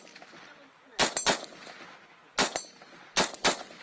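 AR-style rifle fired about six times in quick succession at irregular spacing, some shots in fast pairs about a quarter second apart.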